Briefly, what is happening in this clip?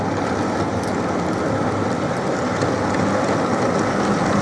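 Model railway trains running along the track: the electric motors hum steadily and the wheels rattle and click over the rails as locomotives and wagons pass.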